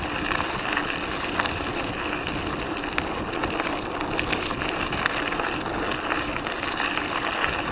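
Mountain bike rolling fast over a gravel trail: a steady rush of tyre and wind noise, dotted with small sharp clicks and rattles from loose stones and the bike.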